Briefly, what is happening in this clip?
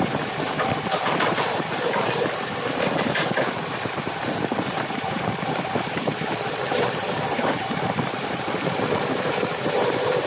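Wood lathe running while a hand-held turning tool cuts into a spinning wooden cup blank: a steady hiss of the cut, with a few sharp ticks.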